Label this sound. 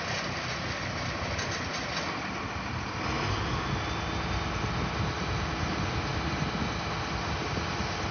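truck engine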